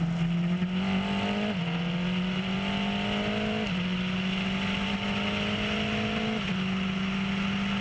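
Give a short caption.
Formula Renault race car engine accelerating hard through the gears. The pitch climbs and drops sharply at each of about six upshifts, and the pulls grow longer between the later shifts.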